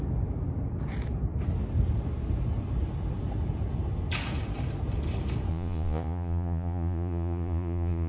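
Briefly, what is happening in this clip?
A battery-powered streetcar standing at a stop.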